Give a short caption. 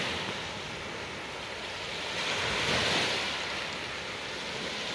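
Small sea waves breaking and washing up a sandy shore.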